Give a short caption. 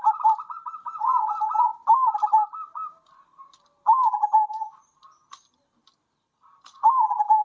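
Zebra doves (perkutut) cooing in a string of short rolling phrases, each dipping in pitch, with brief gaps between. Several birds call in turn.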